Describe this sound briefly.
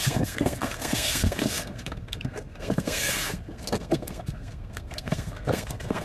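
Scissors slitting the packing tape along a cardboard box's seam, heard as scattered clicks, knocks and short scraping hisses.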